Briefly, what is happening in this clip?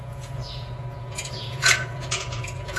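Traeger Pro Series 575 pellet grill starting up, its fan and auger motor running with a steady low hum. Several light metallic clinks sound against the steel fire pot.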